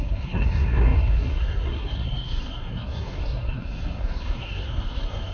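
Outdoor ambience of a busy street market: a steady low rumble with faint, thin, high whistle-like tones, swelling louder about half a second in.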